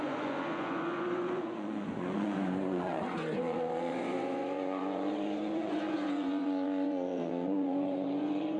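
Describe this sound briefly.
Historic rally cars at full throttle on a tarmac stage, one after another, engines revving hard up through the gears. Each climb in pitch ends in a sharp drop at an upshift, several times over.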